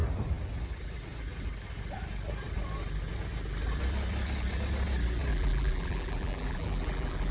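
A steady low rumble with a faint hiss over it, broken by a sharp click at the start and another near the end.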